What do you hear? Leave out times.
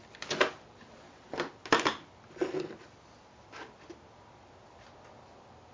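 Wire stripper and wiring handled on a workbench: a string of sharp clicks and clacks.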